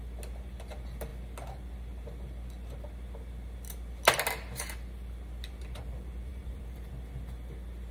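Light metallic clicks and taps of an Allen wrench working socket cap screws into a small model engine kit's block on a steel workbench, over a low steady hum. A sharper clack comes about four seconds in, and a second one half a second later.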